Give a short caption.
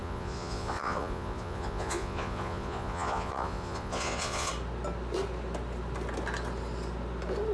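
Kitchenware clinking.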